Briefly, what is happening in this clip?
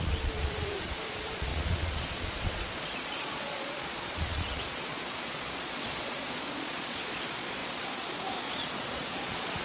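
Steady rushing of a waterfall, an even hiss of falling water.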